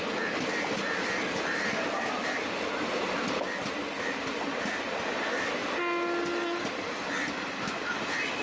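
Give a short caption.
Passenger coaches rolling past on a curve: steady wheel-and-rail noise with clickety-clack over the rail joints and thin wheel squeals now and then.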